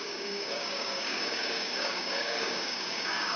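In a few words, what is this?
gas torch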